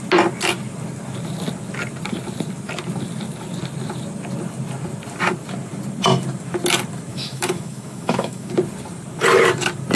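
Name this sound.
water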